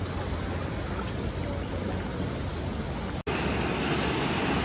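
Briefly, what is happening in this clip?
Floodwater flowing fast across a street, with rain, as a steady rushing noise.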